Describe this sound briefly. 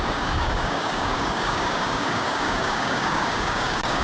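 Tanew river rushing over shallow rapids and around fallen logs, a steady rush of water.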